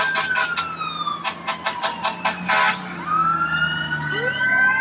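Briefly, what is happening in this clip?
Several fire truck sirens at once, wailing up and down.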